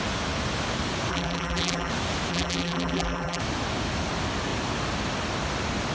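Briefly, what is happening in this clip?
Upper Mesa Falls, a wide waterfall on Henry's Fork, rushing steadily: an even wash of falling water that does not change.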